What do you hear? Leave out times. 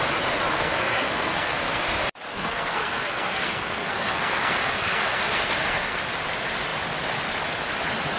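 Floodwater and waves washing steadily through a breached embankment.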